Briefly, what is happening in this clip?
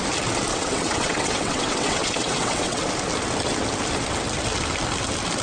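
Steady rainfall: an even, continuous hiss of rain with sharp single drop hits every so often.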